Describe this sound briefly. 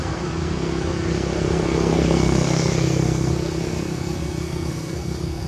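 Engine of a passing motor vehicle.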